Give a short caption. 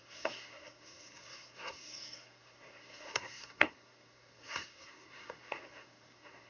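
Thin plastic cards and guitar picks scraping and sliding along the glued edge of a tablet's glass screen as the adhesive is cut, with scattered small clicks and short scrapes.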